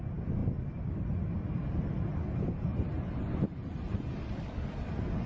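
Steady low rumble of wind buffeting the microphone, over the distant engines of a four-engined Boeing 747 on the runway. A single knock about three and a half seconds in.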